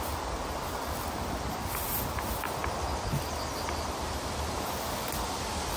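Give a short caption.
Forest camp ambience: a steady hiss over a constant low rumble.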